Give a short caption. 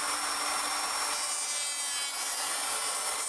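Electric hand planer starting up and running with a steady high whine as it shaves a wooden board at a 1/64-inch cut depth.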